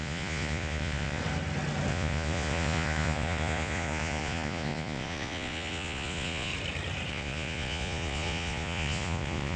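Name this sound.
train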